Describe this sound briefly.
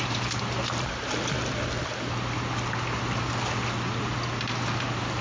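Steady rush of creek water flowing below a dam, with a low steady hum underneath and a few scattered sharp clicks.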